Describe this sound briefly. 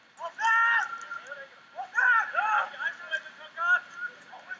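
Voices shouting, heard thin and narrow-band.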